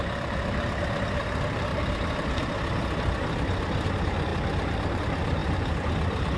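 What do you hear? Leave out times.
Scania R tractor unit's diesel engine idling steadily with a constant low rumble.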